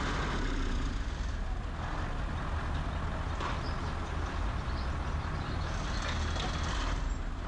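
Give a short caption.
A heavy engine running steadily.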